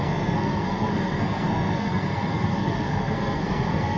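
Steady drone inside a parked vehicle's cab: the engine idling and the air-conditioning fan blowing.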